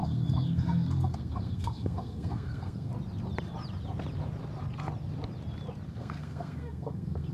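Domestic chickens clucking, with many short high chirps and peeps scattered throughout.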